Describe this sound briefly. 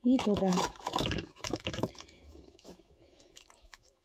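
Mostly speech: a voice talking in three short spells, with small clicks and rustles in between.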